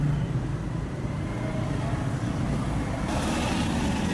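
Steady low rumble of road traffic, with a hiss that rises about three seconds in.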